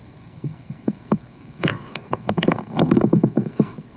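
A few light clicks, then a quick, irregular run of sharp clicks and taps through the second half, the sharpest one about one and a half seconds in.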